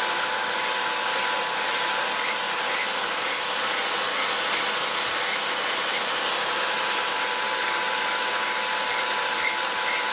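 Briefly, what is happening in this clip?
A metal lathe runs with a steady gear whine while a flat file rubs across the spinning ACME-threaded shaft, taking the wire edges off the thread tops.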